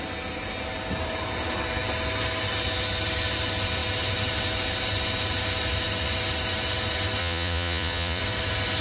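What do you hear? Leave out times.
Takamaz X-15 CNC lathe running with its spindle turning, a steady machine hum with a few held whining tones.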